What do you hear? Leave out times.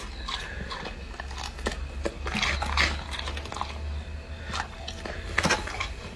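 A golden retriever crunching and chewing pieces of a puffed rice cracker.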